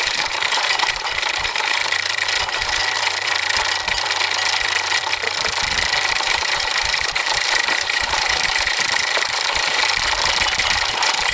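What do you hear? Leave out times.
Holmes pedestal fan running: a loud, steady rushing whir of the motor and blades, with an uneven low rumble under it.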